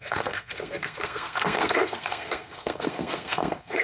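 Rustling and light scraping of a fabric belt pouch being handled by hand, with small clicks as its drawstring cord and toggle are pulled.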